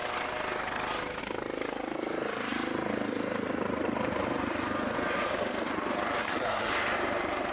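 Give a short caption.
Kawasaki OH-1 scout helicopter flying low overhead: its twin turboshaft engines whine high while the rotors add a dense steady thrum. The pitch of the engine whine and rotor tones rises and falls as the helicopter passes and turns.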